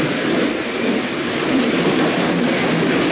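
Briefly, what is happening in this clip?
1:32-scale Fly slot cars running laps on a multi-lane routed track: their small electric motors whine and the cars rumble along the slots in a steady noise that rises and falls a little as they pass.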